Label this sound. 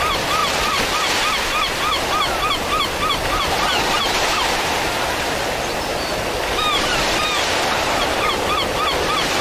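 ocean waves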